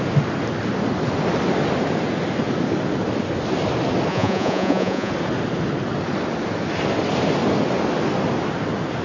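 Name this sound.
water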